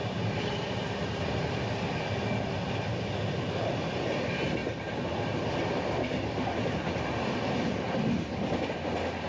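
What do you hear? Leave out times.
Indian Railways express train running along the track: a steady rumble with the clickety-clack of coach wheels over rail joints.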